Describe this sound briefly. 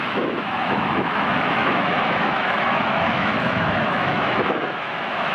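Jet roar from a pair of JAS-39 Gripen fighters' Volvo RM12 turbofans running up on the runway ahead of the takeoff roll.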